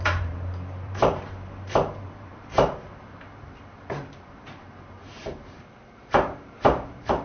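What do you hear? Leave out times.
Kitchen knife slicing an eggplant on a plastic cutting board, each cut ending in a sharp knock of the blade on the board. A few single cuts.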